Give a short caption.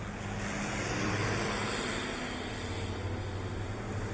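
A large tour coach's diesel engine drones as the coach drives past close by.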